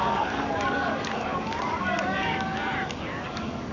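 Several voices of ultimate frisbee players and sideline teammates shouting and calling out across an open field during a point, overlapping one another, with a few sharp clicks among them.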